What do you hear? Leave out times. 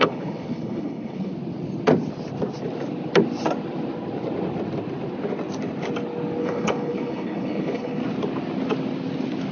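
Cordless electric fillet knife running as it cuts through a bluegill. Its motor buzzes steadily with a slightly wavering pitch and cuts out briefly a few times.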